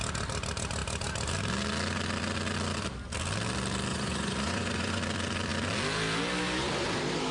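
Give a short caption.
Drag race car engines idling loud and rough at the starting line.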